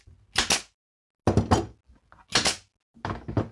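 A nail gun firing nails into a glued, clamped wooden stop block: about six sharp shots, roughly one a second.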